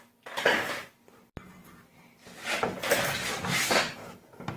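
Scraping and rubbing against a car's sheet-metal body panel during paintless dent repair, in two longer stretches with a single sharp click between them.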